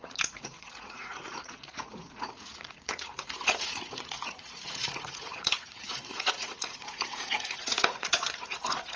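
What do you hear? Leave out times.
Close-miked eating sounds from two people: wet chewing and lip-smacking on sauced fried chicken drumsticks, a dense run of small wet clicks.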